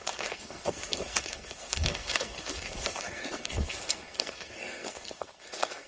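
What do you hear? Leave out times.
Footsteps walking through dry grass and forest litter, an irregular run of soft crunching steps.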